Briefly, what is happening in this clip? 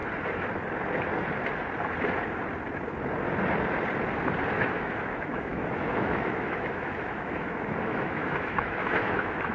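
Steady rushing of wind and sea water, with wind on the microphone.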